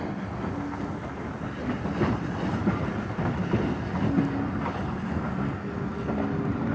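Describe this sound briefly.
Southern Railway N15 King Arthur class two-cylinder steam locomotive No. 777 Sir Lamiel working a train away.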